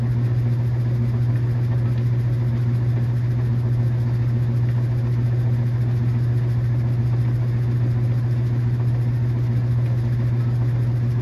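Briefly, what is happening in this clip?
KitchenAid washing machine running with a steady, unchanging low hum.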